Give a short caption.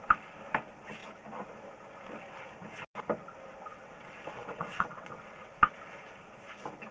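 Scattered light clicks and knocks over a faint steady hiss.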